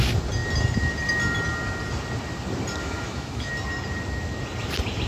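Wind chimes ringing softly, several clear tones overlapping and fading in and out. A single sharp click comes near the end and is the loudest sound.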